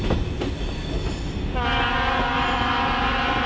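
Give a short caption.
A Czech class 749/751 diesel-hauled passenger train running along a branch line, its wheels squealing in thin, steady high tones over the rumble of the coaches.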